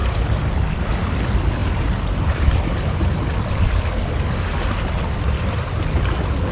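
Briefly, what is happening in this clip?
Steady rush of water flowing fast out of a stone canal outlet, with wind buffeting the microphone in a low rumble.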